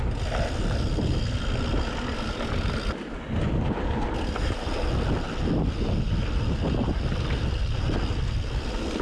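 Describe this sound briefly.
Wind noise on the microphone while a mountain bike rides a rough dirt trail, with tyres rolling and the bike rattling and knocking over the bumps.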